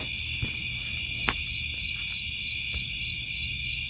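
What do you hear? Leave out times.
A chorus of night insects trilling steadily in a high band.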